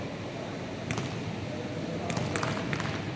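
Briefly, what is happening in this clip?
Basketballs bouncing on a hardwood gym floor, echoing in a large hall: several separate sharp thuds.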